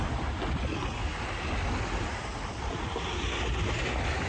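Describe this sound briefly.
Wind buffeting the microphone, a steady low rumble that swells in gusts, over road traffic passing the open crossing.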